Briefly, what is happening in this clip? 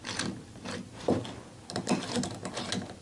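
Small Torx driver turning the screws back into a handheld edge-trimming plane. Metal parts give a scattered series of light clicks and ticks as they are fitted and screwed together.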